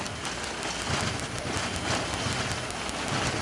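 Cockpit noise of a Canadair CRJ-200 regional jet accelerating on its takeoff roll between V1 and rotation: a steady rush of air and engine noise over a low rumble from the runway.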